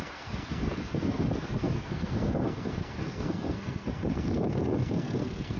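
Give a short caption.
Wind buffeting the microphone of a handheld camera as its holder rides a bicycle, heard as a loud, uneven low rumble.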